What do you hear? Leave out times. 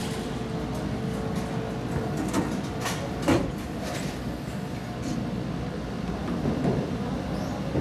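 Bowling alley.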